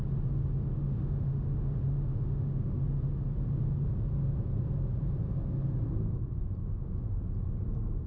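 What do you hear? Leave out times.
2010 Škoda Octavia's 1.9 TDI four-cylinder pumpe-düse turbo diesel driving at a steady speed: a constant engine drone with road and wind noise, the revs holding without change.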